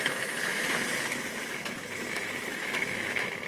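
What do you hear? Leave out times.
Model railway train running past on the track: a continuous rattle of wagon wheels over the rails with a steady high whine.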